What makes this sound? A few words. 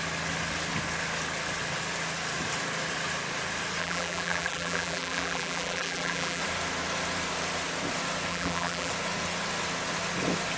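outboard motor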